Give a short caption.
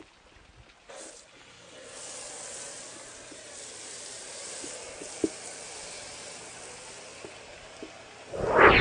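Pressure-washer foam cannon spraying foam over a tractor's bodywork.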